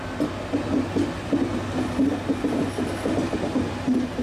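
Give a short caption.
Loco-hauled passenger train, a Mk3 driving van trailer with a Class 67 diesel, running slowly past at a platform under a steady low hum. A run of clacking wheels over rail joints comes first.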